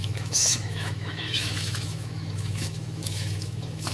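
A spatula turning freshly steamed khichuri in a wok: faint soft scrapes and squishes of the rice, with one short, louder scrape about half a second in, over a steady low hum.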